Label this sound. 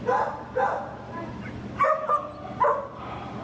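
dog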